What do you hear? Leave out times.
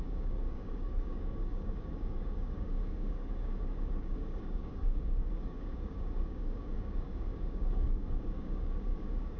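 Car driving, heard from inside the cabin: a steady road and engine rumble.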